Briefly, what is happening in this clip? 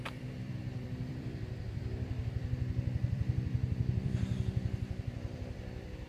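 An engine running.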